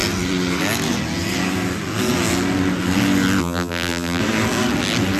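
Several motocross race bikes' engines running on the track at once, rising and falling in pitch as the riders accelerate and back off.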